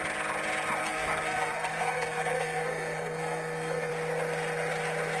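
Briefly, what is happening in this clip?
An engine running steadily, a loud drone of several steady tones with a fast regular pulse.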